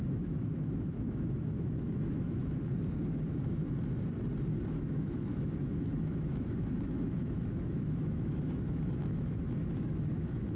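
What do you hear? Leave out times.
Cabin noise of a Boeing 737-800 moving slowly on the runway: a steady low rumble from its CFM56-7B engines at low thrust, with no spool-up.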